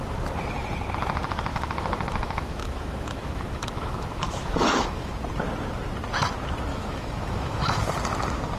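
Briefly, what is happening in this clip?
Airsoft guns firing: a short, fast rattling burst of automatic fire.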